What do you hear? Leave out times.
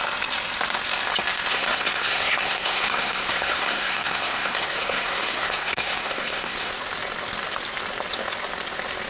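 Batter-coated chicken pieces frying in hot oil in a nonstick pan.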